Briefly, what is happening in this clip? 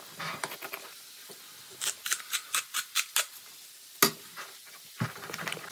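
Spoons clinking and scraping in a glass bowl as a sauce is stirred.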